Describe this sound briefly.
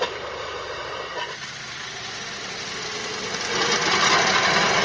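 Small engines of motorized rail speeders running along the track.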